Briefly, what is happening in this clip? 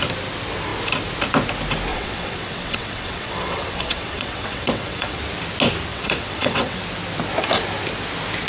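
Irregular light clicks and taps from a fine hand tool touching and scraping the circuit board and COF flex traces as damaged tracks are repaired; a few clicks are sharper and louder than the rest.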